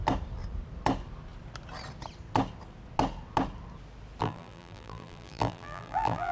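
Cleaver chopping vegetables on a thick round wooden chopping board: about nine sharp, irregularly spaced chops.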